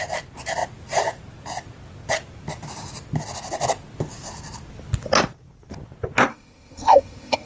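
Hands handling a wooden box of colored pencils packed with twisted packing shred: a string of short scratchy rustles, then two sharp clicks about a second apart a little past halfway, followed by a few lighter clicks.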